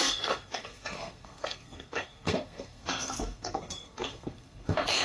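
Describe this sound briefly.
Tire iron and no-pinch tool clinking, knocking and scraping against the rim and spokes as the tire bead is levered down over a dirt bike rim: irregular metallic clicks with rubbery handling noise between them.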